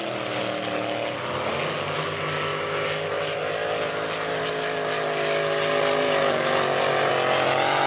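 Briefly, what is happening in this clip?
Unlimited displacement-class race boats with supercharged engines running at racing speed, a loud, continuous engine note.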